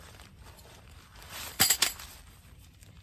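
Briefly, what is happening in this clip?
Tent fabric rustling as a tent is pulled out of its stuff sack and unrolled.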